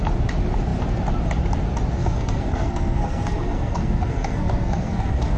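A carriage horse's hooves clip-clopping on the paved road at a walk, about three steps a second, as a horse-drawn carriage passes, over a steady low background rumble.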